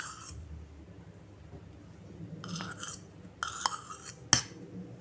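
A spoonful of ghee melting in a hot nonstick pan: faint, on-and-off sizzling with a few sharp crackles, the sharpest about four and a half seconds in.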